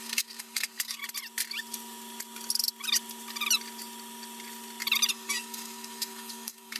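Aluminium sheet-metal tank parts being handled and fitted together: short squeaks of metal rubbing on metal, with clicks and light knocks. A steady electrical hum runs underneath and cuts off near the end.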